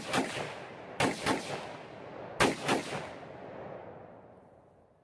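Bravo Company 11.5-inch short-barrelled AR-15 rifle firing six shots in three quick pairs, the pairs a little over a second apart. Each report rolls on in a long echo that fades away over a few seconds after the last pair.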